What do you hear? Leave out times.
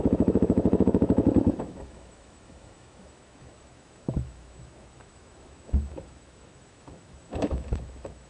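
Small dirt bike engine running while riding, settling into an evenly pulsing idle.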